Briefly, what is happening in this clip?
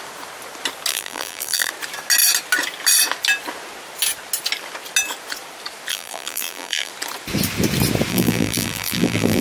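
Spoons and forks clinking and tapping on plates and bowls during a meal, in light irregular clinks.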